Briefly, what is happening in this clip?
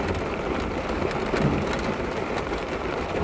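Heavy storm rain falling as a steady rushing noise.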